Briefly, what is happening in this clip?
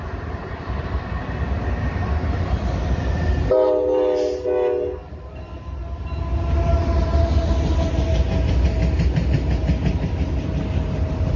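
Norfolk Southern freight train led by GE Dash 9 diesel locomotives.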